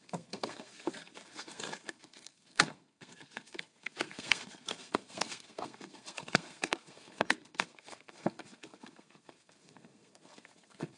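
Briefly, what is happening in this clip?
Cardboard box and paper packaging being opened and handled.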